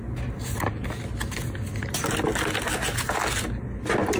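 Handling noise from a plastic tool case: paper rustling and plastic clicks as the paper guide and torque wrench are moved about. It comes in short clusters, with the loudest near the end.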